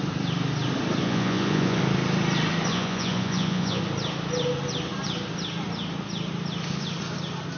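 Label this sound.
bird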